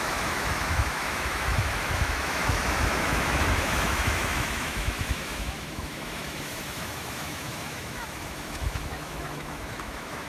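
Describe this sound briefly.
Small ocean waves breaking and washing up a sand beach.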